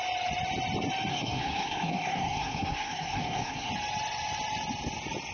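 Ecomobl ET electric skateboard's motors whining, the pitch rising slowly as the board picks up speed, over a steady hiss of its wheels on wet road. An irregular low rumble comes in about half a second in.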